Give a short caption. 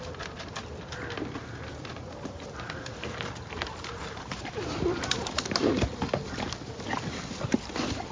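Alpacas feeding at a bucket and hay feeder, faint: scattered small clicks and rustles from muzzles and feed.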